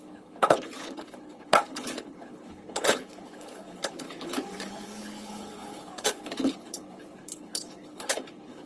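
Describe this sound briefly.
Dishes being washed by hand in a stainless steel kitchen sink: scattered, irregular clinks and knocks of crockery and utensils.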